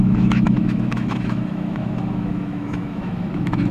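Small car's engine idling steadily, heard with the driver's door open, with a few light clicks and knocks from the door and its handling.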